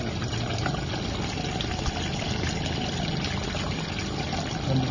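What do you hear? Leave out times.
Water trickling and splashing steadily as a netful of small pond fish thrash in shallow water.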